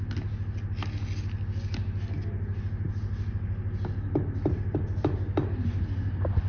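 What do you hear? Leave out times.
A parakeet's beak and claws tapping and scraping lightly on a mirror and its frame.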